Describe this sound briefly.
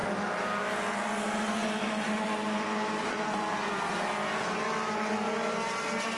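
Several front-wheel-drive Stinger-class stock cars racing on a dirt oval, their engines overlapping and rising and falling in pitch as they go through the turns.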